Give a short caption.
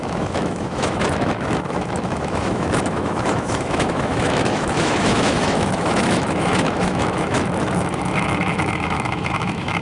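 Wind rushing over the microphone of a camera riding along a lane, mixed with road noise.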